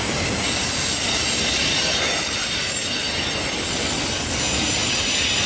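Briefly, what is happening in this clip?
Freight train of autorack cars rolling past close by: a steady rumble of steel wheels on rail with a thin, high wheel squeal over it.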